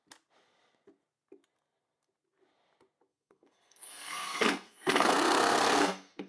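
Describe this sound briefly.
Cordless impact driver driving wood screws in bursts.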